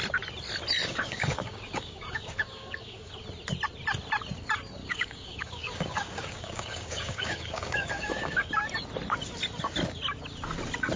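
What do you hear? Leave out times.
Young native chickens clucking with the odd short call, amid scattered knocks and scraping from the cardboard box they are being let out of.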